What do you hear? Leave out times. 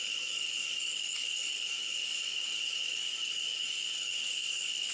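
Steady high-pitched drone of an insect chorus, unbroken.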